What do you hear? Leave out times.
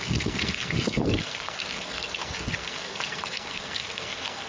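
Water of a baptismal font spilling over the lip of its upper basin and splashing into the gravel-lined basin below: a steady trickle.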